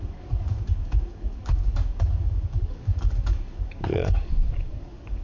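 Typing on a computer keyboard: rapid, irregular keystrokes as a line of HTML code is entered in a text editor. A short vocal sound comes about four seconds in.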